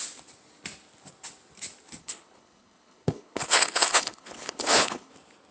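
Rustling and crinkling handling noise: scattered soft rustles, a single knock about three seconds in, then a loud stretch of crinkling rustles lasting about a second and a half.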